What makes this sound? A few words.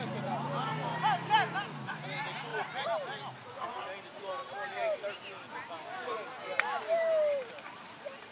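voices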